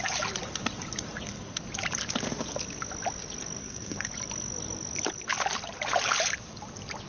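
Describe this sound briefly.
Small hooked fish splashing and thrashing at the water surface again and again as it is played in on a pole rod.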